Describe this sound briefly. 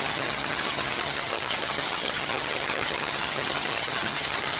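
Steady rain falling, a dense even hiss full of small drop ticks, holding the same level throughout.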